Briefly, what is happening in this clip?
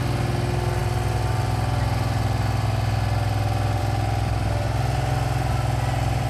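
Engine of a Wacker Neuson RD12 ride-on tandem drum roller running steadily as it drives along.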